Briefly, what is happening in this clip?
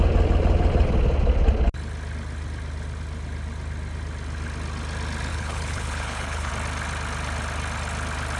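Marshall 132 tractor engine running steadily close to the microphone.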